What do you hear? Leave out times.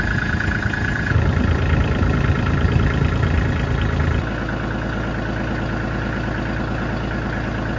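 A Kubota compact tractor's diesel engine idling steadily at about 1,100 rpm, just started with new fuel return lines fitted so the fuel system is under pressure for a leak check.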